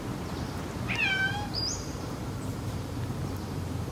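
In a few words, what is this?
animal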